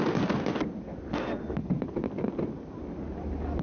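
Fireworks going off: a dense run of rapid crackling bangs for about the first second, then scattered single pops and bangs, with a louder pair near the end.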